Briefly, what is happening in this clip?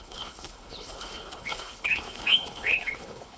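Wild birds calling.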